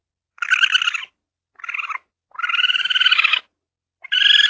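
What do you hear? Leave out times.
Ferret dooking.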